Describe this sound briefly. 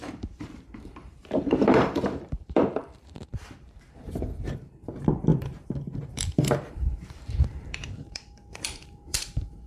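Bar clamps being loosened and taken off a clamped plywood workpiece and jig: an irregular run of knocks and thunks of metal and wood against the workbench.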